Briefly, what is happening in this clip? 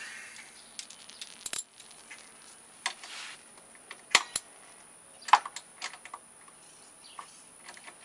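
Small metal hand tools and bolts clinking: irregular sharp clicks and ticks of a socket and nuts being handled while the side-step mounting bolts are worked loose by hand. A faint steady high whine runs behind.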